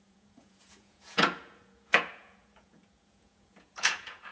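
Metal knocks and clicks from the headstock spindle and drawbar of a Habegger JH 102 watchmaker's lathe as parts are worked loose from the spindle nose: two sharp knocks under a second apart, then a quick rattle of clicks near the end.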